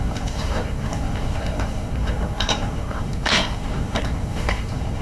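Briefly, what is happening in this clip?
Cardboard packaging being handled and opened.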